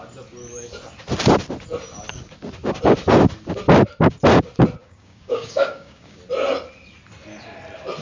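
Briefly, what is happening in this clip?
Sheep bleating.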